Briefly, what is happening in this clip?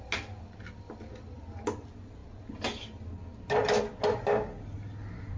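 A few metal clinks of a small pan against a steel bowl.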